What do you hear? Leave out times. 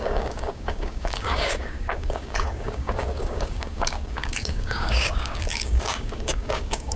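Close-miked chewing and biting of chicken curry and grilled skewered vegetables. Many quick, irregular wet and crunchy mouth clicks go on without a break.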